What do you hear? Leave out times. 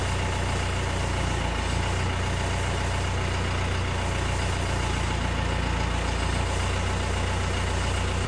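Branson compact tractor's diesel engine idling steadily, a constant low hum.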